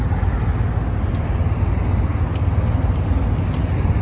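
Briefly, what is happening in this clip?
City road traffic: cars and vans passing and engines running at a busy street crossing.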